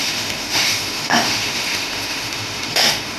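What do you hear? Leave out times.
Metal ladle stirring and scraping cooked rice in a stainless steel pan, folding it into fried grated coconut and tempering, with scattered scrapes and clinks against the pan over a faint steady sizzle.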